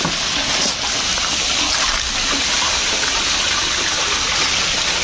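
Steady rush of running water, with a few faint knocks in the first two seconds.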